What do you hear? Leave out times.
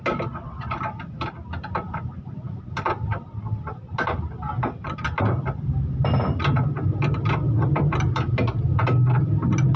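Ratchet wrench clicking in quick runs as a 19 mm bolt on a Toyota Avanza's front lower suspension arm is tightened.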